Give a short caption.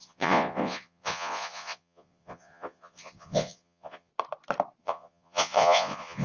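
Foil trading-card pack wrappers being torn open and crinkled by hand, in irregular bursts of tearing and crackling with short pauses between.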